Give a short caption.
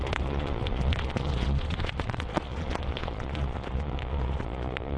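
Boeing 787 Dreamliner's Rolls-Royce Trent 1000 engines at take-off thrust as the jet rolls and lifts off.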